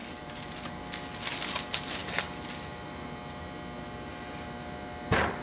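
Protective plastic film rustling and crinkling as it is pulled off the front of a vacuum oven, then the oven door swung shut with a single knock about five seconds in, over a steady background hum.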